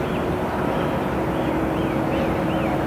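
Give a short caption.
Steady low hum of a passing container ship's engines and machinery, heard across the water, with runs of quick high bird chirps over it.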